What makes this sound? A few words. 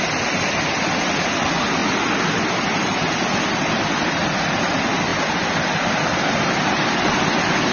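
waterfall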